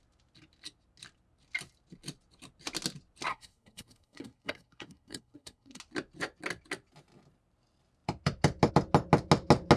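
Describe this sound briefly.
A steel pick scraping and prying crusty rust and corrosion out of an old iron padlock's body, with scattered scratches and clicks.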